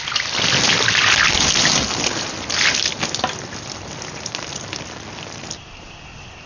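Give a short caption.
Water poured from a bucket splashing and running over freshly sawn pine slabs.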